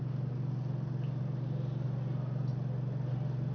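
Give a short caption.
A steady low hum, with a few faint clicks and taps over it.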